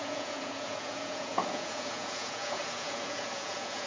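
Steady hissing background noise with a faint steady hum, and one light click about one and a half seconds in.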